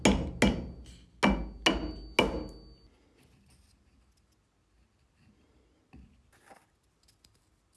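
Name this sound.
etching pad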